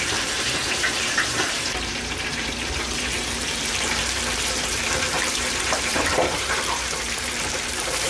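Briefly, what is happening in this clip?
Breaded catfish fillets deep-frying in hot oil in an electric deep fryer: a loud, steady sizzle full of crackles and pops.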